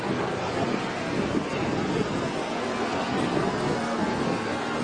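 Ocean surf breaking and washing up on a sandy beach: a steady rush of waves.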